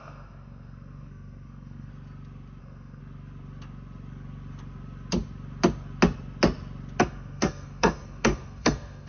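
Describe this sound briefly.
Hammer driving nails into timber.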